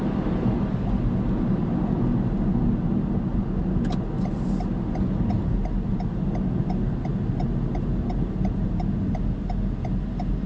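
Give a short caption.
Car driving along a road: a steady rumble of engine and tyres.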